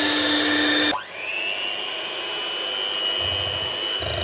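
Food processor running steadily as it mixes crushed Lotus Biscoff biscuits with melted butter, cutting off suddenly about a second in. An electric hand mixer then starts, its motor whine rising quickly to a steady pitch as its beaters work cream cheese in a glass bowl.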